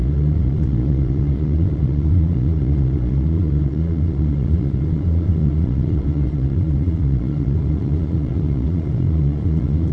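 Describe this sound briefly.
Steady cabin roar inside a Boeing 777-200 on approach, heard from a window seat over the wing: engine and airflow noise.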